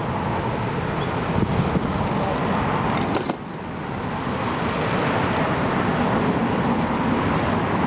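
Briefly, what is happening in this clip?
Steady city road-traffic noise.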